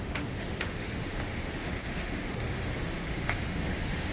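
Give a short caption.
Parathas frying on a large flat griddle: a steady sizzle over a low rumble, with a few sharp ticks scattered through it.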